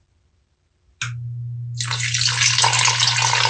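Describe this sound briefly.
Liquid being poured into a stainless steel pot of broth, splashing into the surface.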